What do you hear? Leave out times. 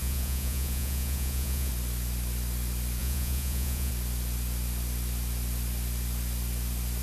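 Steady low electrical hum with a constant hiss, unchanging throughout, and no voice.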